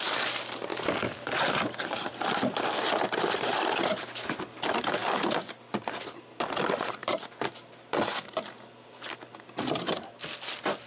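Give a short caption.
Foil-wrapped trading card packs crinkling and cardboard mini-boxes being torn open and handled as the packs are pulled out, in irregular bursts of rustling with a few quieter stretches.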